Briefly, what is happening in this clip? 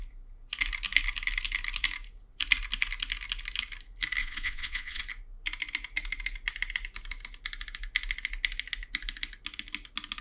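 Typing on a Plaid 40% keyboard with lubed Novelkeys Cream linear switches and DSA-profile keycaps.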